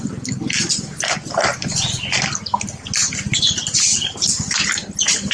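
Newborn macaque infant suckling at its mother's nipple: faint, irregular clicks and smacks from its mouth.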